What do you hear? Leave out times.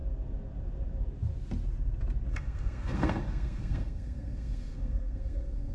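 Steady low rumbling hum.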